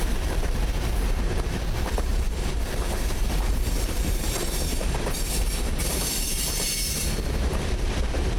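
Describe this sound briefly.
Freight train of refrigerated boxcars rolling past at close range: a steady clatter of steel wheels over the rails.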